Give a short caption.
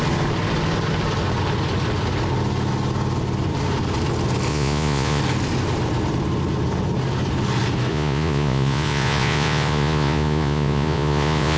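Stock car race engine running hard.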